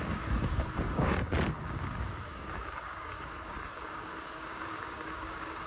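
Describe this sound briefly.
Wind and road noise from riding an electric dirt bike, with a faint steady hum.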